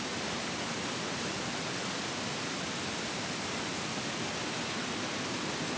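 Rushing water: a steady, loud hiss with no breaks.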